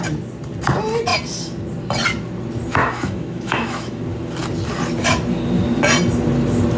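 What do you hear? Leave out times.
Chef's knife slicing bell peppers on a wooden cutting board.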